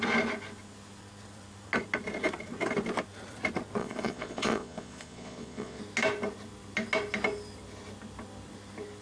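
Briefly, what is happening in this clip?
Hand work on machined steel parts: scattered light clicks and knocks of metal being handled and adjusted.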